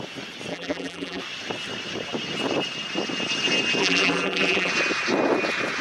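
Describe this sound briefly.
Two BAC jet trainers' Rolls-Royce Viper turbojets passing overhead in a loud formation flypast, the sound sweeping through a shifting, phasing tone.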